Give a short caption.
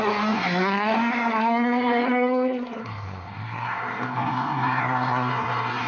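Drift car engine revving hard, its pitch rising and falling repeatedly as the throttle is worked through the slide, with tires squealing.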